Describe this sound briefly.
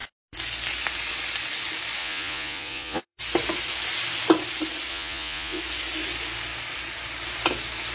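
Chopped onion, green chilli and tomato sizzling in hot olive oil in a pan while being stirred with a spatula, a steady frying hiss broken by several abrupt silent gaps where the clips are cut.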